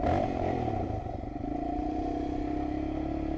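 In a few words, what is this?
ATV engine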